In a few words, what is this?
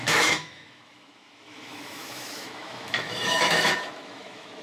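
exhaust fan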